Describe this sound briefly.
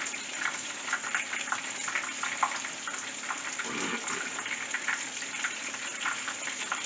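Battered porgy deep-frying in a skillet of hot oil: steady sizzling thick with fine crackles and pops.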